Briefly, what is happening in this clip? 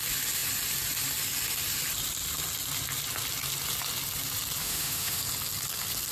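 Lamb cutlets sizzling in hot oil in a cast-iron skillet.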